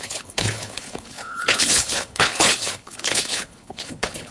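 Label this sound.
slime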